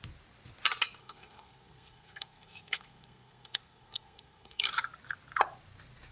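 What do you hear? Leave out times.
Plastic case of a Kill A Watt P3 power meter being handled and fitted back together.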